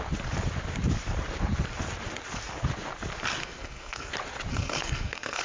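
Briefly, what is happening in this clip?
Wind buffeting the microphone in gusts.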